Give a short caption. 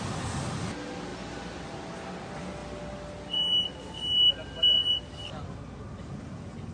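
Manila LRT train noise.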